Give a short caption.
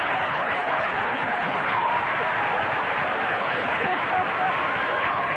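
Large studio audience laughing, a long, steady swell of many voices at once.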